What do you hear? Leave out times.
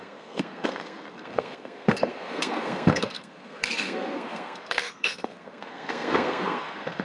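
Plates, pots and cutlery clinking as they are set down on a camp table.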